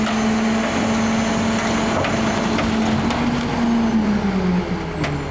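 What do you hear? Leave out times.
Rear-loader garbage truck running at raised engine speed to drive its packer hydraulics, with whining as the blade cycles and cracking and crunching as furniture is compacted in the hopper.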